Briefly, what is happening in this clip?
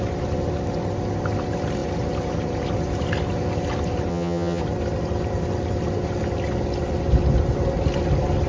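A small boat's motor running steadily while cruising.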